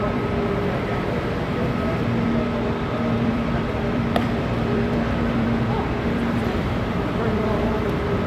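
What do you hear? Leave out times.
Steady hum and rush of a large indoor aquarium hall.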